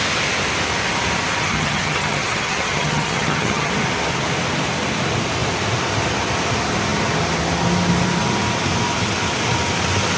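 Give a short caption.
Steady rushing hiss with a faint steady whine, swelling a little now and then, from model trains rolling on a layout's track.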